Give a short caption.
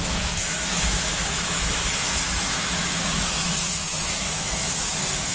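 GWR 2-8-0 tank locomotive 5224 blowing off steam: a loud, steady hiss that continues without a break. Its safety valves are lifting, the sign of a boiler at full pressure.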